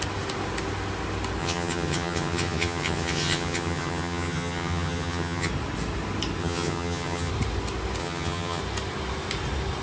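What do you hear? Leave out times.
Steady background hum and din with scattered light clicks, as a knife cuts melon into chunks against a gloved hand and the pieces drop into a steel bowl.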